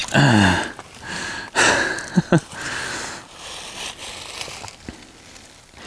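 A man's long sigh of relief, falling in pitch, about half a second in, after landing a fish he nearly lost. Then quieter breathing and a couple of short sharp sounds.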